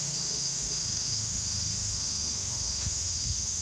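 Steady, high-pitched chorus of insects, pulsing slightly, over a low rumble.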